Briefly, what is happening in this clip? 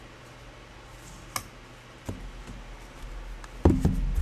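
Trading cards and packs being handled on a table: a few faint clicks.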